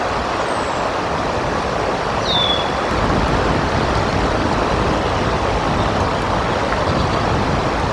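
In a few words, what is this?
wind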